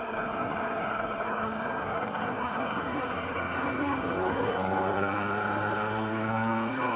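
GBS Zero open-top kit car's engine running under way, heard from the open cockpit, its pitch rising slowly as the car gathers speed.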